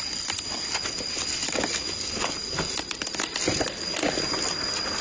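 Plastic packaging crinkling and crackling in irregular snaps as hands peel it off a bottle.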